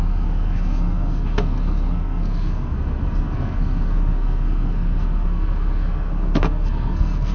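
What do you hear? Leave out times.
RAM pickup's engine running steadily, heard from inside the cab as a low hum.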